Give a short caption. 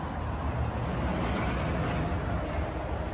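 Rear doors of a Ford Transit Connect van being unlatched and swung open.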